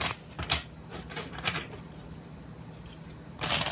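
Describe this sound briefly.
Deck of oracle cards being shuffled by hand.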